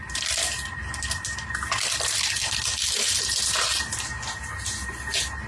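Irregular rustling and crunching handling noises in short clusters, with a brief low thump near the end, over a faint steady high tone.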